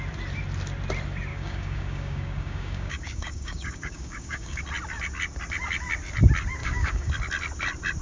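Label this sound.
duck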